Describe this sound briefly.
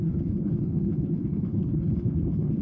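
Jet airliner cabin noise during the climb after takeoff: engines and rushing air make a loud, steady low rumble that holds even throughout.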